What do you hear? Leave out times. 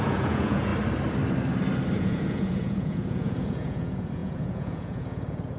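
Search-and-rescue helicopter flying past.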